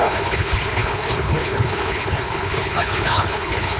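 Small river tour boat under way: its motor runs with a steady hum, and wind buffets the microphone with a fluttering low rumble.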